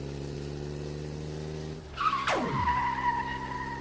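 Car engine running steadily. About two seconds in, tyres screech, with a fast high-to-low swoop, and the squeal holds for about two seconds.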